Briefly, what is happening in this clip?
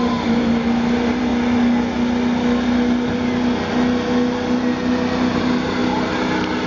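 Chevrolet Silverado's Duramax diesel V8 held at high revs under full load while the pickup pulls a weight-transfer sled. The engine note stays steady and loud.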